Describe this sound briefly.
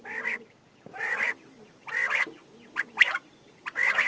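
Quail calling repeatedly: short, sharp notes in quick twos and threes.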